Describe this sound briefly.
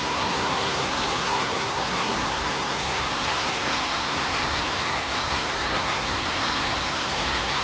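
Steady rain falling on a pond's surface, an even hiss of drops with no breaks.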